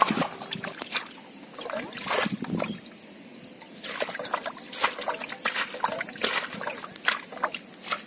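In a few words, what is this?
water splashing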